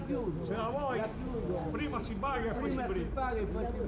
Via Felice Cavallotti, Massa MS, Italia - La Fontana del Mascherone
Ogni giorno gli uomini e le donne della borgata si ritrovano alla Fontana del Mascherone. Più o meno a qualsiasi ora c'è qualcuno. Parlano, discutono, ridono, commentano i fatti della borgata e quello che succede nel mondo e nella loro vita.